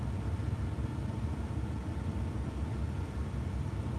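Steady low rumble of a car's cabin background noise, with no distinct tone or sudden sound.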